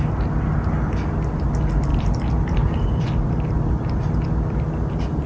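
A domestic cat lapping water from a bowl: a quick, irregular run of small wet clicks, several a second, over a steady low hum.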